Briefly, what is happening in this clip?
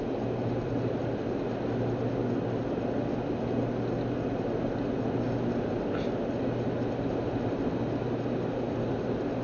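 Steady drone of a car cruising on the freeway, heard from inside the cabin: even road and engine noise with a low hum underneath.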